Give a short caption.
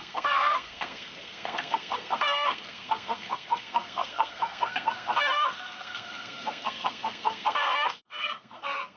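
Chickens clucking.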